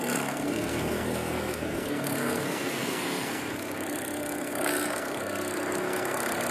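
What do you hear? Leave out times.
Industrial sewing machines running together while stitching vegetable bags.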